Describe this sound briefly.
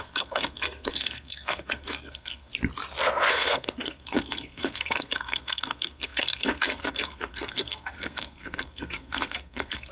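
A person chewing and crunching food close to the microphone, with dense crackly bites and chews all through.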